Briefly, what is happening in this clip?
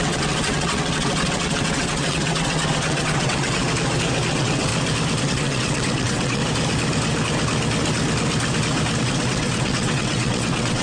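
B-25 Mitchell bomber's Wright R-2600 radial engine idling steadily during its warm-up.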